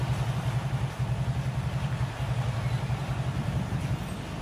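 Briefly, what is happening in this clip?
Engine running steadily at idle: a loud, even low rumble with a fast pulse.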